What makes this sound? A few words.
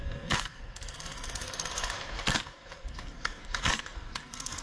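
airsoft gun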